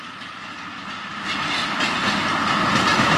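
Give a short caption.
DR1A diesel multiple unit approaching, passing close by and moving away: its diesel engine running and its wheels clattering over the rail joints.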